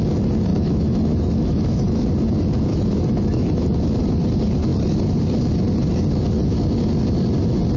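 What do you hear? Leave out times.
Steady low rumble of an Airbus A319's jet engines and rushing air, heard inside the passenger cabin during the climb after takeoff.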